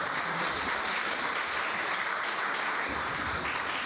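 Audience applauding steadily, dense clapping at an even level.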